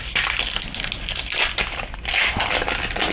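Foil booster-pack wrapper of Pokémon trading cards crinkling and tearing as it is ripped open by hand: a run of small crackles with a few louder rips, the loudest about two seconds in.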